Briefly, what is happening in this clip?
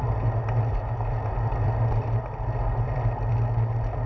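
Steady rumble of wind and road vibration on a handlebar-mounted GoPro Hero 4 as a bicycle rolls along a paved path, with a few faint ticks from bumps.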